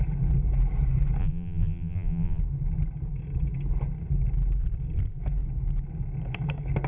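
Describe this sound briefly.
Wind buffeting and road rumble on a bicycle's handlebar-mounted camera while riding through city streets, with frequent sharp knocks and rattles from bumps in the pavement.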